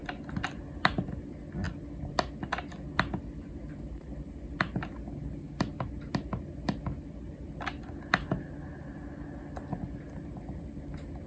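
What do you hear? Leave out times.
Buttons on a Yanmar air conditioner's wired remote control being pressed again and again, a series of short, irregular clicks, over a low steady hum.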